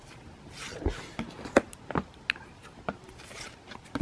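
Pokémon trading cards being handled and flipped through by hand: soft slides of card against card and a few light clicks and snaps as cards are moved from the front of the stack to the back.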